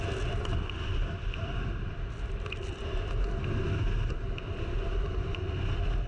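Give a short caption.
Strong wind buffeting the camera microphone, a loud, gusting rumble, over the hiss of sliding downhill on wind-packed snow.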